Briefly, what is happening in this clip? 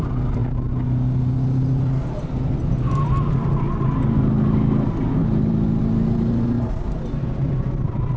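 Twin-turbocharged 6.0-litre V8 of a Holden Commodore SS wagon, heard from inside the cabin while driven hard on a race circuit. The engine note is steady but shifts in pitch a few times.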